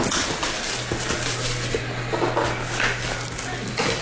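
Sealed trading-card boxes handled on a table: a few sharp knocks and taps as they are picked up and set down, with rustling of their shrink wrap, over a steady low hum.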